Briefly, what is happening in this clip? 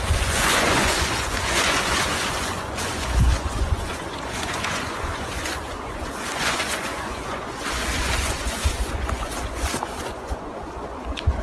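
Wind gusting on the microphone, with intermittent swishing and rustling as tent fabric is handled and the shelter's corners are staked out.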